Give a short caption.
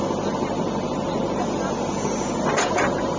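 JCB 3DX backhoe loader's diesel engine running steadily as the backhoe digs.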